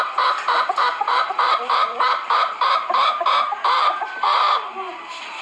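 A chicken clucking in a fast, even run of loud calls, about three or four a second, that stops about four and a half seconds in; a steady low hiss of background noise remains.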